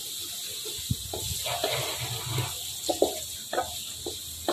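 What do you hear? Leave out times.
Sliced lemongrass and ginger frying in hot oil in a wok: a steady low sizzle, broken by short scrapes and knocks of a wooden spatula stirring against the pan.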